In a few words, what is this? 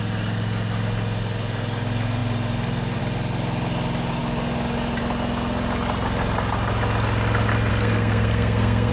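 trencher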